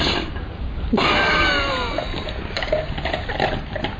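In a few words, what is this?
dog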